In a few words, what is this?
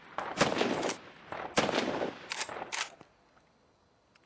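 rifle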